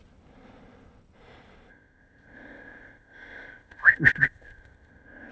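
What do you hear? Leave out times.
Heavy, rhythmic breathing of a man on the move.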